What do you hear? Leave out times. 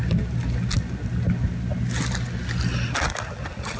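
Handling noise from a phone held in the hand: fingers rubbing and bumping close to the microphone, with scattered scrapes and a few sharp clicks.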